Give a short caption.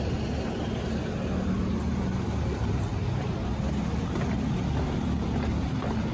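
Steady low rumble of road traffic in the street, with no speech.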